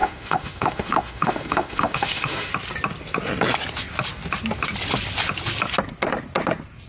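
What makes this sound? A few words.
cleaver chopping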